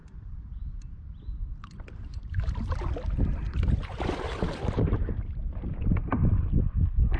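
A hooked lesser guitarfish thrashing and splashing at the water's surface beside a kayak, loudest for about two seconds a third of the way in. Then a run of sharp knocks and bumps as the fish is lifted by its tail onto the plastic hull.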